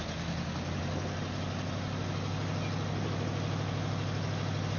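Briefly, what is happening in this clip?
1974 International Harvester L800 truck engine running, growing louder as the truck comes closer.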